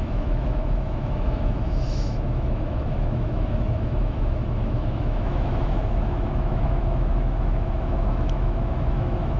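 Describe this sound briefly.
Steady road and engine noise of a car driving along a paved two-lane road, heard from inside the cabin, mostly a low rumble.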